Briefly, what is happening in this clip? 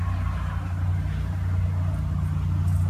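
A steady low hum.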